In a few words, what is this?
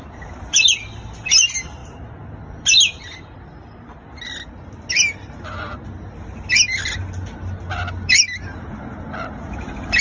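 lorikeet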